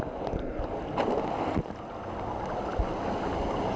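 Waterfall and stream water rushing steadily close to the microphone, with a few sharp knocks about a second apart.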